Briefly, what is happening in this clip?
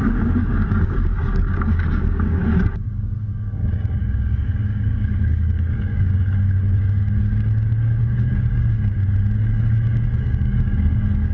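1982 GMC 3500 crew cab pickup driving at road speed, its engine running steadily under light load with road noise. Heard from outside the truck.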